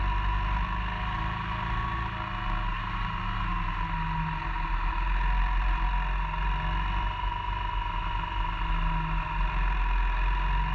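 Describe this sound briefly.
Motorcycle riding at steady road speed through bends, its engine running with a high steady tone that drifts gently up and down, over a constant low rumble of wind and road noise.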